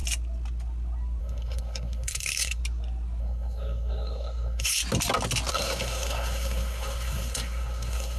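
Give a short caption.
Beyblade spinning tops launched into a plastic stadium.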